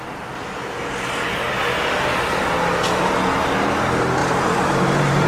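A motor vehicle's engine and road noise, growing gradually louder as it approaches.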